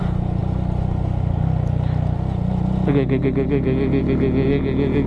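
Honda Monkey 125's single-cylinder four-stroke engine running steadily, with rumbling noise from the rough, potholed road. About three seconds in, a higher, pulsing note joins the engine sound.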